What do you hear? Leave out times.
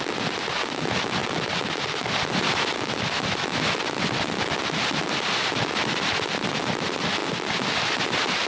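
Aerial fireworks display.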